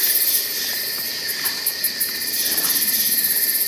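Night insects, crickets among them, trilling steadily at several pitches at once. A very high, fast-pulsing trill breaks off about half a second in and comes back past the middle.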